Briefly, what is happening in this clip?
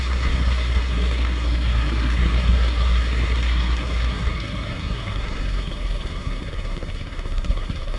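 Adly Hurricane 320 quad's engine running under way.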